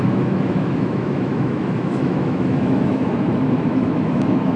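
Steady low drone of road and engine noise heard from inside the cabin of a moving car.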